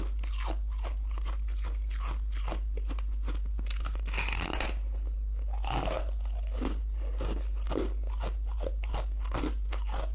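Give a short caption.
Crunchy buckwheat chunks being bitten and chewed close to the microphone: a dense run of small crunches.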